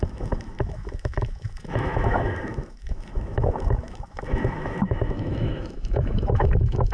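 Muffled underwater sound through a camera housing: irregular knocks, clicks and water rush as a diver hauls a speared dogtooth tuna up the line, growing louder and busier near the end. A droning tone comes and goes a few times.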